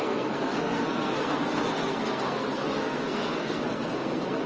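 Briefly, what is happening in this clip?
NASCAR Cup Series stock cars' V8 engines running at racing speed on track: a steady, dense engine drone with the pitch gliding up and down.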